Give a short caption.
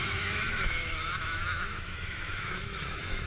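KTM 200 EXC two-stroke enduro engine revving hard and easing off over and over as the bike is ridden around a dirt track, heard from a helmet-mounted camera.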